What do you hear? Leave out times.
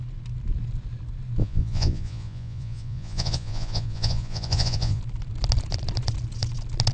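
Rattling and knocking of a vehicle-mounted camera jolting over a rough dirt road, over a steady low rumble of motion and wind on the microphone.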